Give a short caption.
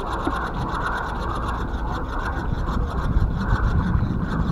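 Spinning reel cranked steadily by hand.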